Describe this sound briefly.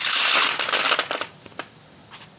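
Battery-powered plastic toy trains whirring and rattling along plastic track, with sharp clattering knocks as they collide and tumble onto the floor.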